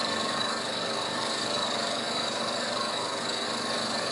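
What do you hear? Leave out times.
Bridgeport milling machine running.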